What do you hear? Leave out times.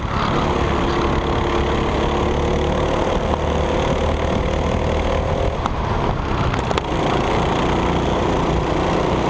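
Go-kart engine at racing speed, heard onboard. Its pitch climbs steadily along each straight and drops back into the corners, several times over, with other karts running close by.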